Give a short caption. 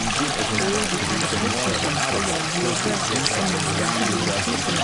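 Steady sound of running water, like a flowing stream, even and unbroken throughout.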